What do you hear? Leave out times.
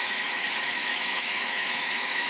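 Sawmill band saw running steadily and cutting mango timber as it is pushed through: a constant high hiss with a steady whine.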